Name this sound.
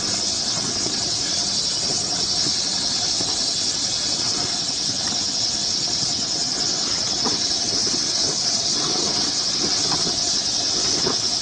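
insects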